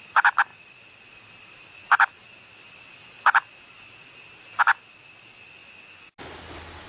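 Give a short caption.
Purple frog calling.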